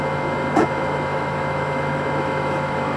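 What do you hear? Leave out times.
Asus X543UA laptop's CPU cooling fan running hard with a steady whine of several tones, its pitch sinking slowly.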